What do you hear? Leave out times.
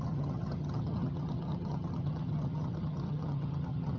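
V8 engine of a 1986 Chevrolet Monte Carlo Aerocoupe NASCAR race car idling loudly and steadily.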